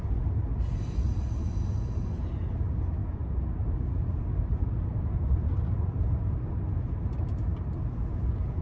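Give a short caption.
Steady road and engine rumble of a moving car, heard from inside the cabin.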